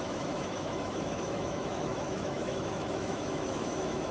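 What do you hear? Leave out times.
A row of straight-line wire drawing machines running while they draw stainless steel wire: a steady, even industrial hum with a few constant tones in it.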